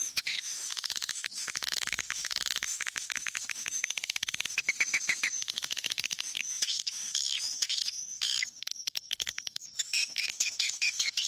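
Swiftlet lure-call recording (SP walet): dense, high chirping twitters of swiftlets, played on a loop to draw swiftlets into a swiftlet house to roost and nest. Rapid runs of clicks come in twice, about one and a half seconds in and again about seven and a half seconds in.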